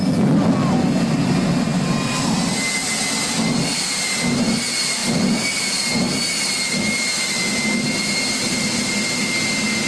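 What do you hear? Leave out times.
Jet truck's jet engine running with a steady high whine.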